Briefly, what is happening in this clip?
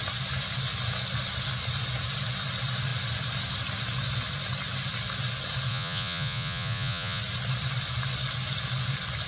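Chicken livers deep-frying in hot oil in a Dutch oven: a steady sizzling hiss, with a steady low hum underneath.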